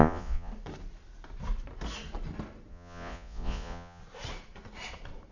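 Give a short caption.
Large cardboard toy box being handled.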